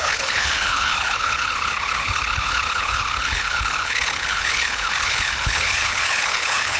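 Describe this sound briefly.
RC rock crawler's electric motor and gearbox whirring in a quick series of short throttle bursts.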